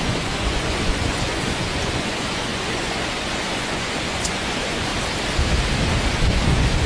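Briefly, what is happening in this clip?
Steady hiss-like noise across all pitches.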